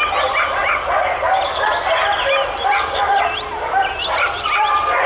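A chorus of many boarding-kennel dogs barking at once, calls overlapping without a break, with a few longer drawn-out cries near the end.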